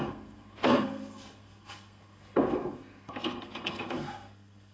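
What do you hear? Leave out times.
Irregular metal clunks and knocks as a Saab 900's front wheel hub and steering knuckle is handled and fitted onto the suspension arms. The knocks are separate, each with a short ring, several of them loud.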